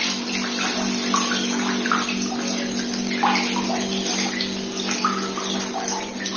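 Water trickling from a plastic tap into a nearly full tub, a thin stream as the bottle float pushes the tap toward closing. A steady hum runs underneath and fades out near the end.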